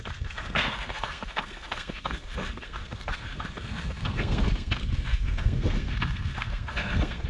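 Footfalls of a person running on a dirt and gravel track: a steady run of short crunching steps. A low rumble on the microphone grows louder about halfway through.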